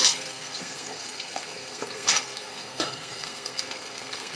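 Pointed gourd pieces sizzling in hot oil in a kadai, with a steady hiss. A spatula stirring them strikes the pan three times, loudest just after the start.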